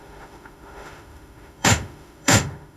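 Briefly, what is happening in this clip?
Hatchet splitting kindling.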